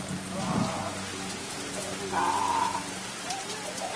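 Steady summer rain falling on pavement and grass, a continuous even patter. A brief louder sound stands out about two seconds in.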